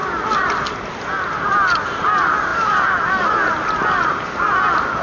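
A flock of birds calling together, many short arched calls overlapping one another without a break.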